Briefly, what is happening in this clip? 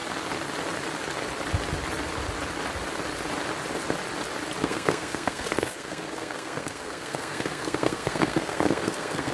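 Steady rain falling, with occasional louder individual drops close by.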